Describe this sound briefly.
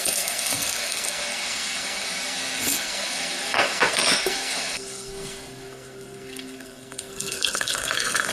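Clinks and knocks of tea-making: a metal tea tin, its lid, a mug and a metal strainer being handled and set down, several sharp strikes spread out, over a faint steady hiss.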